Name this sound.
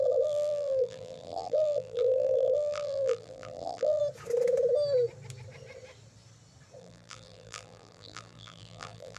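dove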